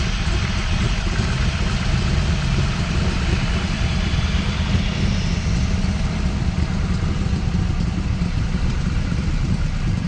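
Smeding 427 Windsor V8 with eight-stack fuel injection in a Superformance Cobra running steadily and loudly, heard close to the open engine bay, with no revving.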